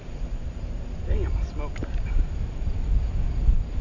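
Wind buffeting the microphone in an uneven low rumble on an open golf tee, with faint voices in the distance about halfway through.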